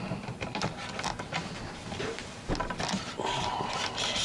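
Handling noise from a camera being moved and repositioned: scattered clicks and knocks, with a faint steady tone coming in about three and a half seconds in.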